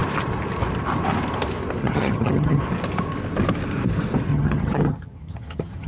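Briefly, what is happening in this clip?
Driver climbing into a Toyota 4Runner: scattered knocks and rustling.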